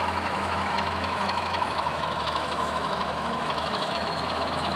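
Diesel engine sound from a DCC sound-fitted model locomotive, running steadily with a constant low hum.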